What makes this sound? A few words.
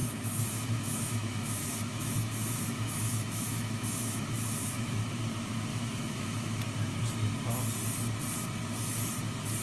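airbrush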